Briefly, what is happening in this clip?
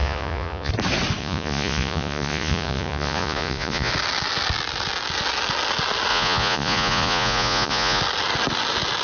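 Aerial fireworks shells bursting overhead, one sharp bang after another with low rumbling echoes.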